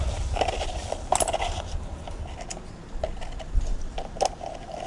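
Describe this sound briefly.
Metal coins clinking and sliding against one another as a hand picks through a pile of them, with scattered sharp clicks and short metallic rings.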